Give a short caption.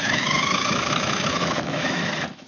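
A cheap toy RC car's electric motor and gears whirring as it drives over a hard floor.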